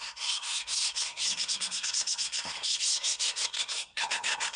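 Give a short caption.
Sandpaper rubbed by hand in rapid back-and-forth strokes on the metal tubes of a BMX frame, wearing off old paint.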